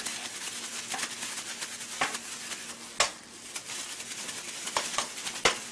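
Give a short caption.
Pork and kimchi sizzling in a pan on a portable gas burner, with a utensil clicking and scraping against the pan as the food is stirred, a handful of sharp knocks.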